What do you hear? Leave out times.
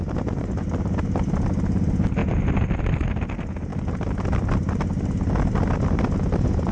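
Cruiser motorcycle engine running steadily at road speed, with wind rushing over the microphone. The engine hum eases briefly a few times.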